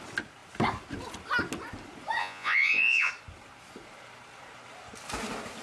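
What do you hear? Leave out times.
Children's voices: short calls.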